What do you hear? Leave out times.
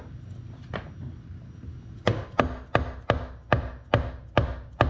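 Hammer tapping from the far side of a 2003 Harley-Davidson Road King's five-speed gearbox to drive out the transmission trap door: a few light knocks.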